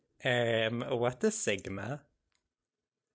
Speech > Solo speech
I go "Errm... What the Sigma" (or whatever you may hear it as), referencing a typical brainrot meme expression.